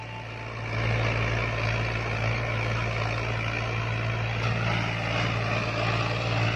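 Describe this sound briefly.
Ghazi tractor's diesel engine running steadily under heavy load, pulling a 16-disc harrow with its discs set wide open, so that the tractor's wheels are slipping.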